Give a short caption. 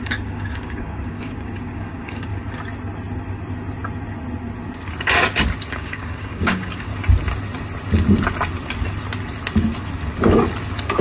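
Eggs cracked and dropped into an oiled frying pan: several sharp knocks and clinks.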